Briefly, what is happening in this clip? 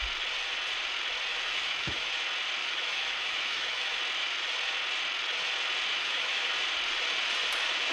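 Dense, steady mechanical rattling that grows slowly louder, with a few faint low thumps.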